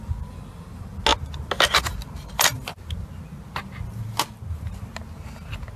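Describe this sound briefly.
Sharp plastic clicks and clacks of a Sony TCS-300 cassette recorder's cassette door and a cassette being fitted in.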